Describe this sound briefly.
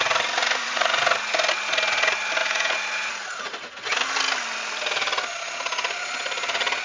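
Bosch JS470E corded jigsaw cutting through a plastic milk crate: a steady motor whine with the blade rattling against the plastic.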